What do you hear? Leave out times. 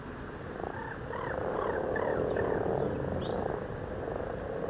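Common frogs calling in chorus at breeding time: steady, overlapping low purring croaks, the males' mating call.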